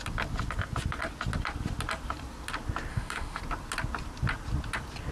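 Ratchet wrench clicking in light, unevenly spaced clicks, about three a second, as a bolt on the engine is backed out.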